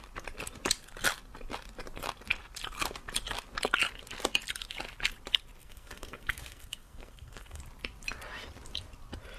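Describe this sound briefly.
Close-miked biting and chewing of cooked crayfish, with many sharp clicks and crackles as shell and meat are bitten, over a faint steady low hum.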